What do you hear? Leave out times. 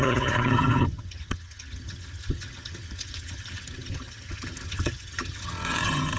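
Underwater sound heard through a camera housing while a diver swims: a steady low rumble of moving water with scattered clicks and crackles, and a few louder swells of water noise.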